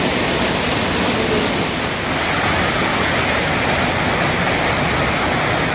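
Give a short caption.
Small waterfall plunging into a rock pool: a steady, even rush of falling water.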